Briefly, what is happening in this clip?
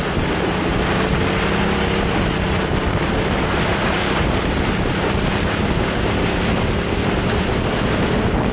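Racing kart engine at full throttle, heard onboard.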